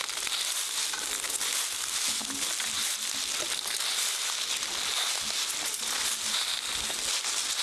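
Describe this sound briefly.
Footsteps crunching and rustling through dry leaf litter and twigs on a forest floor: a continuous dense crackle of many small snaps.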